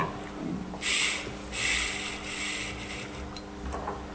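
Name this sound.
mini drill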